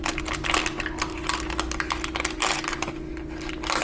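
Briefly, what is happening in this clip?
The waxed-paper wrapper of a 1990 Donruss baseball card pack crackling and tearing as it is peeled open by hand.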